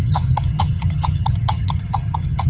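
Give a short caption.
Hooves of a horse or mule walking on an asphalt road.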